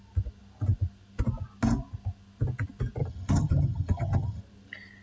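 Typing on a computer keyboard: a run of irregular key clicks that stops about four seconds in.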